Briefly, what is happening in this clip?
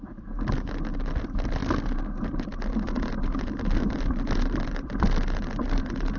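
A few scattered clicks.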